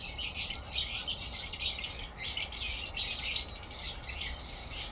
Soundscapes > Nature
Birds Squawking
Several birds chirping at once recorded on my phone microphone the OnePlus 12R
chirping, singing, bird